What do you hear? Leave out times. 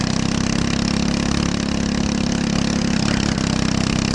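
Briggs & Stratton LO206 single-cylinder four-stroke kart engine running at racing speed, heard close on board.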